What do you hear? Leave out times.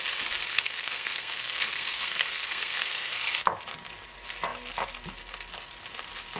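Gochujang fried rice and glass noodles sizzling in a nonstick frying pan.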